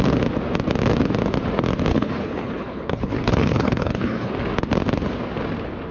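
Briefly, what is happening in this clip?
Fireworks display going off in a dense, continuous barrage.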